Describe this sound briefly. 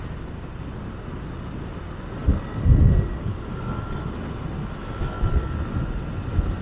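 Motor scooter riding through town.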